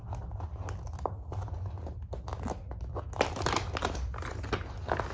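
Protective cover sheet on a diamond painting canvas crinkling as it is peeled back from the adhesive and handled, a run of soft rustles and crackles that gets busier and louder about three seconds in.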